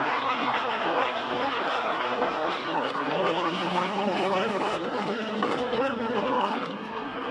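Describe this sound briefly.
A JAS-39 Gripen single-engine jet fighter flying overhead during a display, giving a steady, unbroken jet roar.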